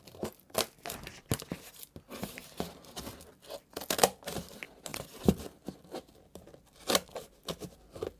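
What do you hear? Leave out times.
Scissors cutting through corrugated cardboard: a string of short, uneven crunching snips as the blades close through the board.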